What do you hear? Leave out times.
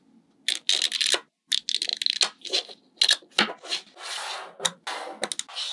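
Small neodymium magnet balls clicking and snapping together as strands and slabs of them are joined, with single sharp snaps and dense runs of tiny clicks.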